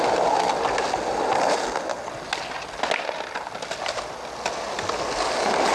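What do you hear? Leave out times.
Skateboard wheels rolling over rough pavement, with the sharp clack of boards striking the ground several times.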